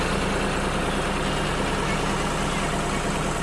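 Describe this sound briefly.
Diesel tractor engine idling steadily, with low-pitched hum.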